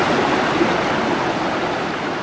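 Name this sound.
crow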